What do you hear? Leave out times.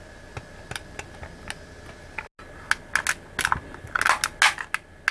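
Sharp plastic clicks, taps and snaps from an air-conditioner remote control being taken apart by hand: the batteries come out and a plastic pry tool works along the seam of the case to unclip the shell.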